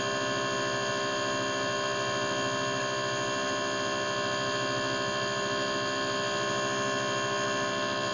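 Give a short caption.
Common rail injector test bench running: its drive motor turns the high-pressure pump at 800 rpm and holds rail pressure at 100 MPa while a Bosch injector is tested. It makes a steady mechanical hum and whine that does not change.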